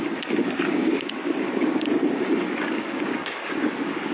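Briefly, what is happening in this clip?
Outdoor show-jumping arena ambience during a horse's round: a steady murmur of distant voices and some wind on the microphone, broken by scattered sharp clicks.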